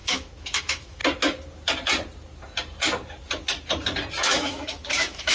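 Plastic and aluminium parts of a Bosch GTS 635-216 site table saw being handled: a rapid run of sharp clicks and knocks as the rip fence is moved and clamped, with a short scrape near the end.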